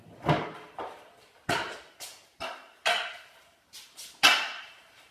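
Stunt scooters knocking and clattering on a concrete garage floor and aluminium ramps: about seven sharp, irregular knocks, each ringing briefly in the echoing room.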